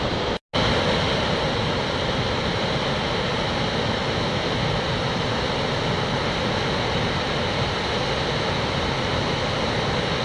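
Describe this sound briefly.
Victoria Falls' water rushing down the gorge.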